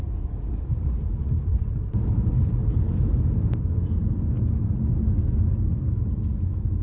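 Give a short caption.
Car on the move heard from inside the cabin.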